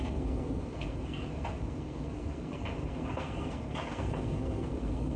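Light, irregular clicks and taps from a spice jar being opened and handled while seasoning is added to soup, over a steady low hum.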